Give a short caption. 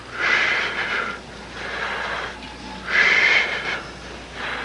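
A person breathing hard.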